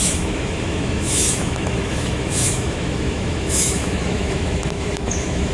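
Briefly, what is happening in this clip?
A 7-ton forklift's engine running steadily.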